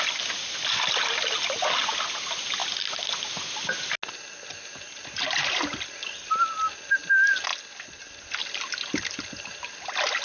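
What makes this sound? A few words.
wading water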